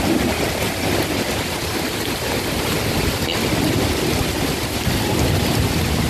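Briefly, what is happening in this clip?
Steady rain falling on leaves and grass: a soft even hiss with a few faint drip ticks.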